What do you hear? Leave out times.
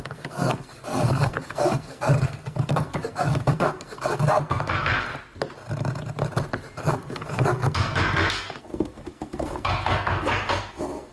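Hand carving chisel paring shavings off a small wooden figure.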